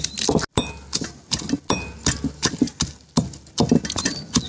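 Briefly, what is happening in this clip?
A pestle pounding whole Indian jujubes (kul) in a stone mortar.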